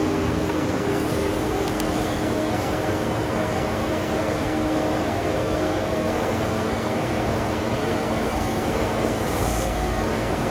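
Steady mechanical hum with a few low tones held throughout, like an engine or machine running without change.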